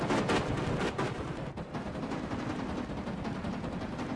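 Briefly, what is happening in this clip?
Heavily distorted, clipped audio of a TV-logo clip run through a 'G Major 7' effect, reduced to a dense, harsh crackling roar with no clear tune or voice.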